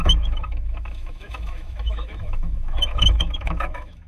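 Heavy low rumble in a bass boat while a hooked fish is fought on a bent rod. Two louder bursts of clattering, splashy commotion come near the start and about three seconds in, and the sound drops away sharply just after four seconds.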